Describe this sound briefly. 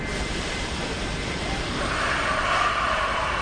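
Steady rumble of passing vehicles on a city street.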